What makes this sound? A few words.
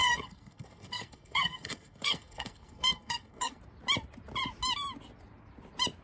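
squeaky toy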